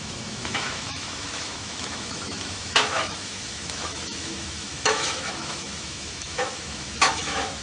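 Sliced peppers and onions sizzling steadily on a hot steel flat-top griddle, while metal spatulas scrape and turn them across the surface in several short, sharp strokes.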